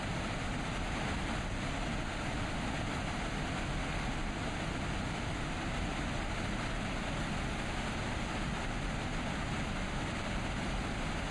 日本, 北海道斜里郡清里町 - さくらの滝２
Sakura no Taki. Water is going down constantly.
Here is the place to see the scenery.Are prohibited, such as fishing.
In addition, in the vicinity may also bear-infested.